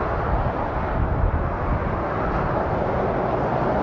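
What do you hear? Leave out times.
Steady motorway traffic noise: lorries and cars passing continuously, with their tyres on the road and their diesel engines blending into one even rush.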